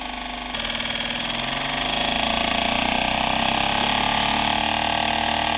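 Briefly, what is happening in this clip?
A 2010 Suzuki 2.5 HP four-stroke outboard motor running on a test run after a repair of its broken water pump tube, with cooling water coming through.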